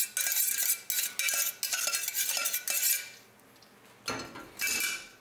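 Metal spoon scraping and tapping sautéed garlic and green chilies out of a small stainless saucepan onto fried chicken wings in a stainless steel bowl: quick repeated scrapes and clinks for about four seconds, then a shorter burst of the same handling noise about four seconds in.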